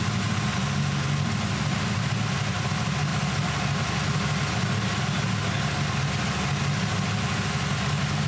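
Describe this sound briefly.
The engine of a 1940 Ford Tudor, fed by a Holley carburetor, idling steadily and loud while its idle-mixture screws are tuned for the highest vacuum reading.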